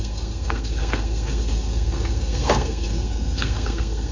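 A few faint clicks of metal kitchen tongs against a plate and food as it is arranged, the loudest about two and a half seconds in, over a low steady hiss.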